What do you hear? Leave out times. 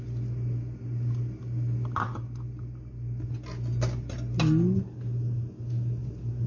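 A few scattered clinks and knocks of kitchenware being handled, a ceramic cup and a glass mixing bowl.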